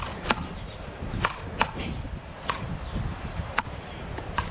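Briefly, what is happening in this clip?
A beach paddleball rally: a small ball clacking off solid wooden paddles, struck back and forth at uneven intervals. The near player's hits are sharper and louder than the far player's.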